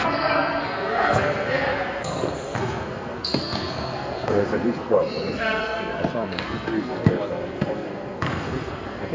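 Indoor basketball game sounds in a reverberant gym: indistinct voices of players and spectators echoing in the hall, with a basketball bouncing on the hardwood floor.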